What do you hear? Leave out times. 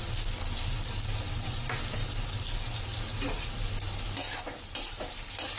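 Potato and capsicum sabzi sizzling steadily in a metal kadai.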